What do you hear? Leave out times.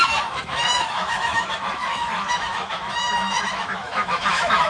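A flock of domestic geese honking in a loud, dense chorus.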